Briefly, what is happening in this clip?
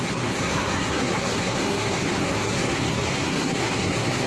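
Mountain stream rushing and splashing over rocks at the foot of a small waterfall.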